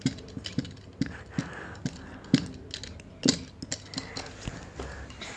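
Small plastic toy pieces clicking and tapping as they are handled, in irregular light knocks about one or two a second.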